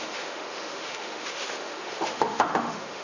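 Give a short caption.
Flat steel panels of an Onetigris Rocuboid folding camp stove clinking and scraping as they are stacked and slid into a fabric pouch.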